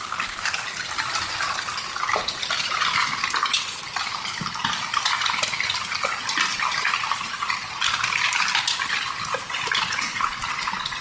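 Hailstorm: heavy rain with hailstones striking tarps and the ground, a steady hiss with many scattered sharp clicks and ticks.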